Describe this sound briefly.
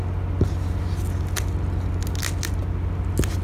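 A Sudanese sulcata tortoise biting and tearing at a thick, fibrous cactus pad with its beak, giving irregular crunching bites over a steady low hum.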